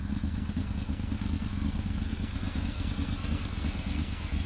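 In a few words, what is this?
motorcycle exhaust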